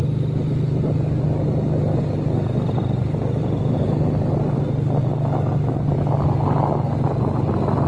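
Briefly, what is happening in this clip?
Small motorcycle engine running steadily as it rides along, with wind noise on the microphone.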